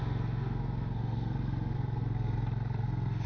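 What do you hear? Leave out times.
1967 Cub Cadet 122 garden tractor's single-cylinder engine running steadily while it works its front loader, with a few short hissing bursts on top.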